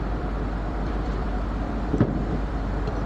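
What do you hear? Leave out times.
Steady hiss with a low hum underneath.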